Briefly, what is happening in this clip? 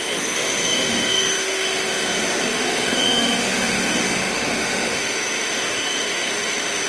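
Electric mixer running steadily with a high motor whine, creaming a brown-sugar mixture.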